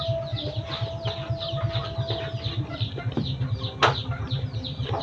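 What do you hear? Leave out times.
Chickens clucking in the background while a man chews a mouthful of eggplant close to the microphone, over a steady low pulsing hum.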